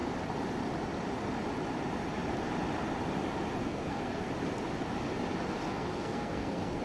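Steady shoreline ambience: a constant, even rush of surf and wind with no distinct events.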